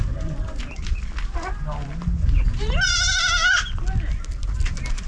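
A sheep bleats once, a quavering call lasting under a second about three seconds in, over a steady low rumble.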